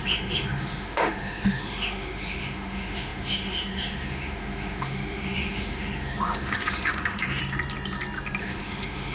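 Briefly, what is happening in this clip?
Small birds chirping over and over in the background.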